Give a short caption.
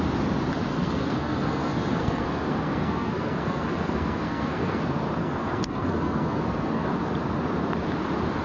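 River water rushing steadily over rocks and through rapids, with a few faint clicks.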